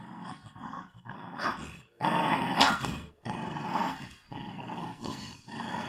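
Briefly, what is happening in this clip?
West Highland White Terrier growling in short bursts one after another, with a rubber toy clamped in its mouth, guarding the toy from a reaching hand.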